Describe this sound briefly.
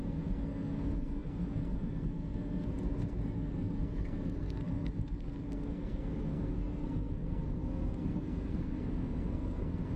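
Truck engine running steadily at cruising speed on the highway, with road and tyre noise, heard from inside the cab.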